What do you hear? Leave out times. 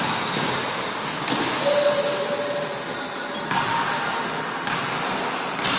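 A basketball bouncing on a hardwood gym floor during play, echoing around the gym.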